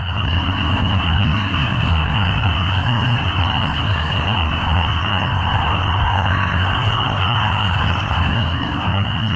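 Steady outdoor ambience: a continuous high-pitched chorus of calling frogs over a low rumble, fading in at the start.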